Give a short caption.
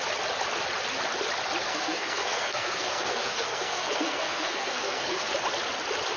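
Flowing stream water: a steady, even rush that never breaks or changes.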